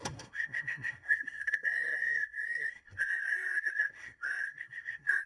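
Whistling: one long wavering note held high, stepping lower and sliding down near the end, over a patter of short clicks.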